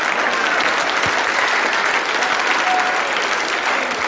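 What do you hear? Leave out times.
Audience applauding steadily.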